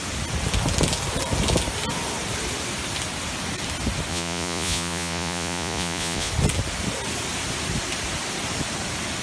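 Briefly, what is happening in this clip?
Typhoon wind and driving rain, a steady dense rush.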